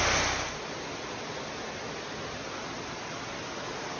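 Steady rushing of a small mountain waterfall, dropping to a quieter, steady hiss about a second in.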